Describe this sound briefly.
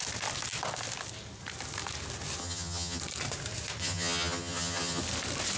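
Dry cement and sand chunks crumbled by hand, with grit and powder crackling and pattering onto a plastic colander.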